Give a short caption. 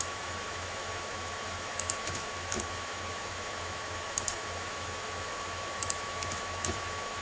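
Scattered, irregular clicks of a computer keyboard and mouse over a steady low electrical hum and a thin, steady whine.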